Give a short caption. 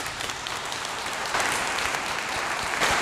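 Audience applauding.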